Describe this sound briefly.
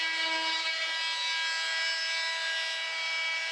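Small handheld electric power tool sanding the rudder of a model jet, its motor giving a steady high whine at an even pitch.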